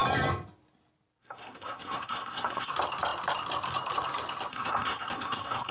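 Wire whisk beating a thin mayonnaise dressing in a glass bowl: a steady run of quick clicks and scraping from the metal wires against the glass, starting about one and a half seconds in. A short loud clatter comes just before it, near the start.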